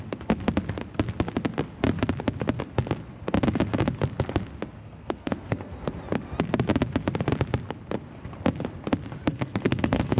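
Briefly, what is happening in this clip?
Large fireworks display: shells bursting in a dense, continuous barrage of sharp cracks and crackles, with deep booms underneath.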